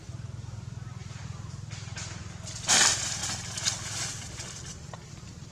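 A sudden loud crackling of dry leaves and twigs about three seconds in, lasting about a second, over a steady low engine-like hum.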